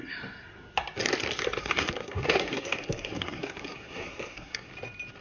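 Metal hand-mixer beaters clinking and rattling as they are handled and fitted into the mixer. A burst of dense metallic clinks starts about half a second in, then thins to scattered light clicks.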